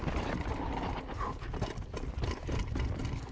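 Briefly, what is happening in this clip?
Mountain bike riding fast down a loose dirt trail, heard from a camera on the rider: wind rumbling on the microphone, tyres rolling over the dirt and the bike rattling and knocking over bumps.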